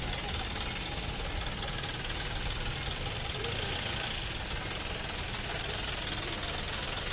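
Mahindra Commander jeep's engine running steadily as the jeep crawls in two-wheel drive over a rock slab, heard as a steady low rumble.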